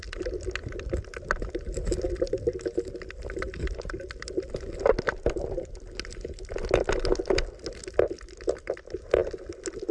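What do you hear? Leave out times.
Muffled underwater sound picked up by a submerged camera: water sloshing and gurgling, with scattered sharp clicks and crackles.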